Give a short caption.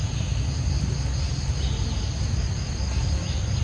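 Steady high chirring of crickets over a low rumble.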